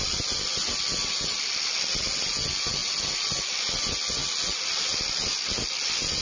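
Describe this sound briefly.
Small electric carving tool, such as a rotary grinder, running steadily on wood. Its whine wavers slightly in pitch as the load changes.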